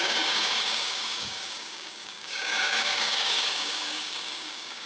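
Smoking-hot ghee poured in two goes over ground spices on cooked haleem, the tempering (tadka) sizzling up sharply each time and fading over about two seconds.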